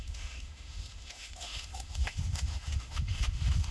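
A knife cutting raw chicken on a wooden chopping block: scattered short clicks and taps of the blade and the gloved hands, over a low rumble that grows louder in the second half.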